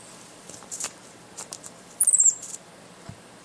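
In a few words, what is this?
capuchin monkey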